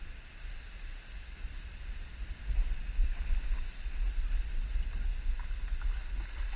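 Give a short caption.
Wind buffeting the camera microphone, a loud, gusting low rumble.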